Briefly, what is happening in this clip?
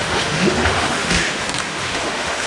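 Small sea waves washing and lapping against shoreline rocks, a steady wash of water.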